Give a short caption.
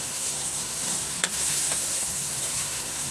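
Chopped gourd cooking in a pot with ginger water and spices: a steady sizzle with scattered sharp clicks and pops.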